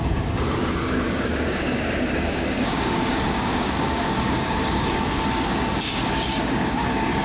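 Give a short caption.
Diesel and electric locomotives standing coupled with their machinery running: a steady mechanical drone from the WDG4 diesel's idling engine and the WAG-9 electric.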